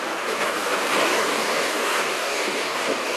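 Sea waves washing against the concrete tetrapods of a breakwater: a steady hiss of surf.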